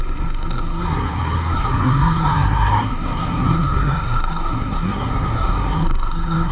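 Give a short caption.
Suzuki SV650S's 645 cc 90-degree V-twin engine running under way, heard from the bike itself.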